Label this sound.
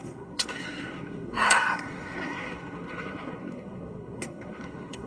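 drinking straw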